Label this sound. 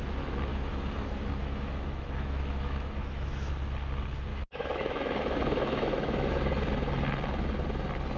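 helicopter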